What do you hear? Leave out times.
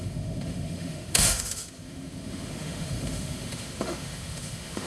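Low, rumbling noise drone opening a black metal track.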